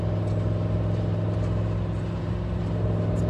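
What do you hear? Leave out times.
Steady low hum of a car heard from inside its cabin, unchanging throughout.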